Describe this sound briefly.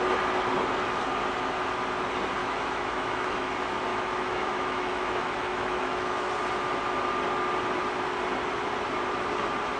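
Running noise inside a JR East 205 series 600 subseries electric train at steady speed: an even rumble and hiss of wheels on rail with a steady whine from the running gear.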